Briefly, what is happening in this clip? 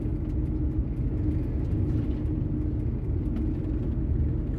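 Steady low engine and road rumble of a truck driving on the highway, heard from inside the cab, with a faint steady tone that comes and goes.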